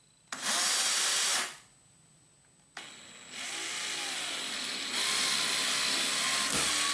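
Cordless drill driving a screw through a nylon strap hinge into the plastic wall of an Igloo cooler. It makes a short run of about a second, then after a pause a longer run of about five seconds as the screw cuts its own new hole.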